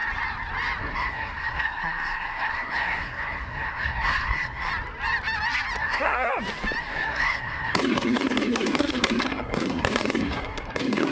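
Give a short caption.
A large flock of snow geese calling: a dense, unbroken din of high, yelping honks from many birds at once.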